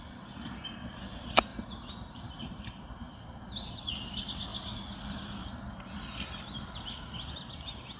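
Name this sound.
bird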